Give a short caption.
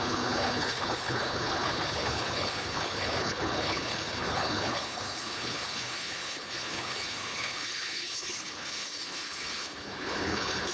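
Freight train of covered hopper cars rolling past close by: a steady rumble of steel wheels on rail with a thin, continuous flange squeal.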